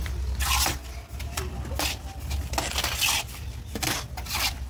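Steel trowels clinking and scraping against metal mortar pans as mortar is scooped up and pressed onto a brick wall: a string of sharp clicks and short scrapes, over a steady low rumble.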